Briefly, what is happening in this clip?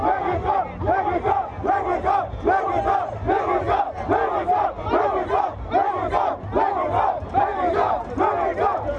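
A crowd of soccer fans chanting and shouting together in a steady repeating rhythm, with a hand-carried drum beaten along.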